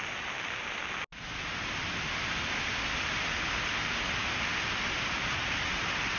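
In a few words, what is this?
water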